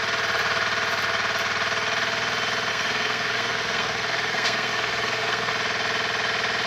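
Welding equipment's power source running steadily: an even mechanical drone with a fast, fine pulsing that carries on unchanged whether or not the arc is struck. A single short tick about four seconds in.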